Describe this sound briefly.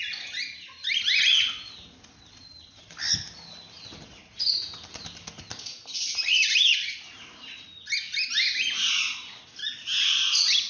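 A flock of cockatiels chirping and calling.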